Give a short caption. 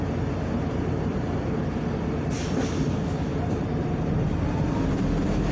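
Inside a MAZ-105 articulated diesel city bus: the engine idles steadily.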